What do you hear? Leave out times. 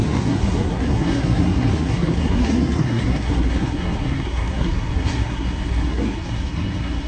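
Class 50 diesel locomotive running past at close range, its English Electric 16-cylinder diesel engine giving a steady, heavy rumble.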